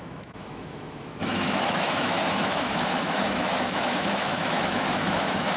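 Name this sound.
drain cleaner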